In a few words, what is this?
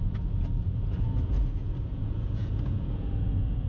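car engine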